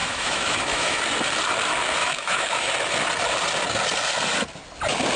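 Wind buffeting an outdoor microphone: a steady rushing noise with low rumbles, which drops away for a moment near the end.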